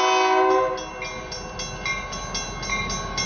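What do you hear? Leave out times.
A grade-crossing bell ringing in quick, even strokes over a low rumble.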